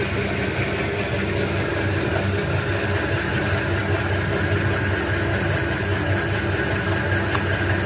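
A steady low mechanical hum with no change over the few seconds.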